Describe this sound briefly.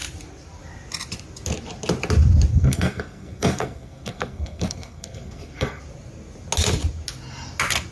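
Hand tools working hose clamps on a car's air-intake hoses: quick small metal clicks and scrapes.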